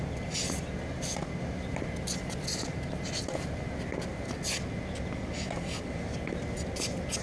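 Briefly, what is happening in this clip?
Tennis ball being rallied against a practice backboard on a hard court.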